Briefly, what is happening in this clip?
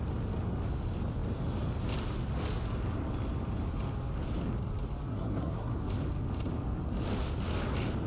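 Hong Kong double-decker tram running along its street track, heard on board: a steady low rumble of motors and wheels on rail.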